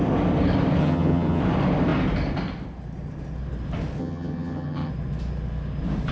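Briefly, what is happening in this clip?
Rolling tarp cover on a flatbed trailer being pulled closed.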